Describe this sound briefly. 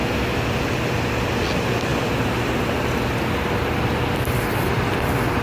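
Steady low rumble of outdoor background noise, with a faint constant hum running through it.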